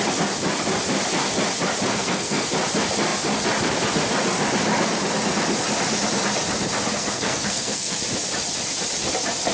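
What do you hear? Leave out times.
Steam tank locomotive 80080, a BR Standard Class 4 2-6-4T, under way, heard from alongside its footplate: a loud, steady hiss of steam over the running noise of the wheels on the rails.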